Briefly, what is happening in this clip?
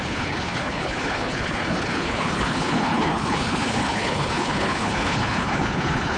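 Coach and passing traffic on a wet road: engine running and tyres hissing, building up as the coach pulls away.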